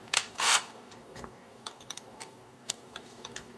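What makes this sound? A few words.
cordless drill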